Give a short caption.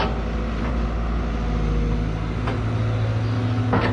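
Caterpillar 312B excavator's diesel engine running steadily, its pitch swelling and easing as the machine works under load.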